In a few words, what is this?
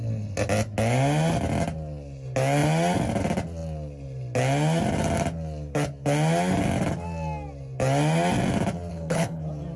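car engine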